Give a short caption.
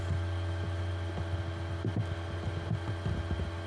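A handful of short sharp clicks from a computer's pointer button.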